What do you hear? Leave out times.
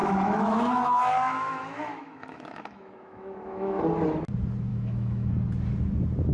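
Lamborghini Huracán EVO RWD Spyder's naturally aspirated V10 accelerating hard.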